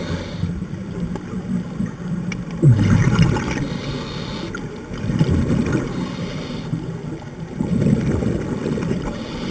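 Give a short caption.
A scuba diver breathing through a regulator, recorded underwater.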